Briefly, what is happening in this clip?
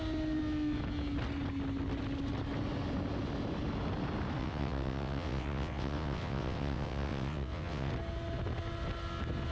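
A Suzuki GSX-R1000 K5's inline-four engine running under way, with steady wind rush on the microphone.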